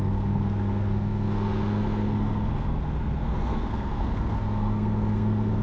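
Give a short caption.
Car engine running steadily while driving, its note shifting a few times.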